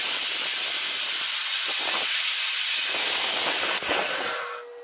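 Evolution EVOMAG42 magnetic drill running an annular cutter through steel plate with cutting fluid, a steady hissing whir as the cutter bores the hole. It stops about four and a half seconds in, leaving a faint steady hum.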